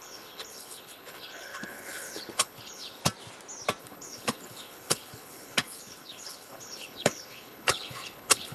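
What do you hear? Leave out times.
Repeated sharp slaps of a shovel blade beating down cut turfs on top of a stone-faced hedge to settle them.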